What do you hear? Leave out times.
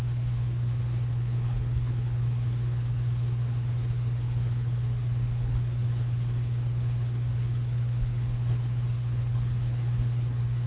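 A steady low hum, one unchanging low tone with nothing else standing out.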